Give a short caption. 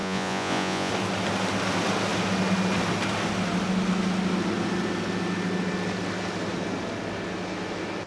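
Powerboat engines running at full throttle as boats accelerate away. A loud, steady engine drone comes first.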